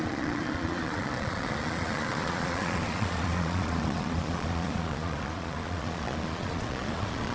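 Steady hum of road traffic, even throughout with no sudden sounds.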